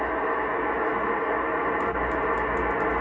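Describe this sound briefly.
A hiss-like noise test signal played from a phone through a small loudspeaker, used to drive a sound-to-colour LED strip circuit.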